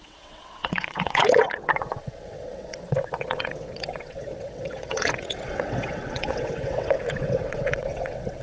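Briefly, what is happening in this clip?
Seawater splashing and sloshing around a camera held at the surface by a swimmer.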